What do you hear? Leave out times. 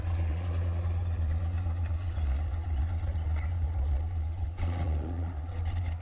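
Rock bouncer buggy's engine revving hard under full throttle as it claws up a steep dirt hill, its pitch rising and falling.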